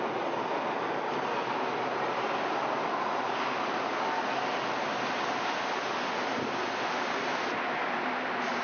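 Rubber-tyred Montreal Metro train pulling into the station and running along the platform: a loud, steady rush of tyres on the track.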